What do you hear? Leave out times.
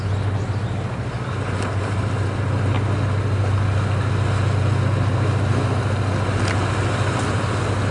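A tugboat's diesel engine droning low and steady as it passes, with a wash of water noise.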